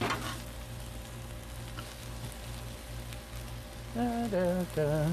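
Diced onion, celery and peppers sizzling steadily on a hot Blackstone flat-top steel griddle. A metal spatula scrapes briefly across the griddle top just after the start.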